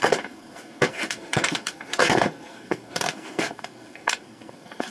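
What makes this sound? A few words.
clicks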